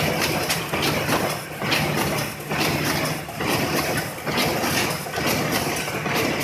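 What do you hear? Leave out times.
Corrugated cardboard partition assembler running: a steady motor hum under a continuous rhythmic mechanical clatter as the machine feeds and slots partition strips.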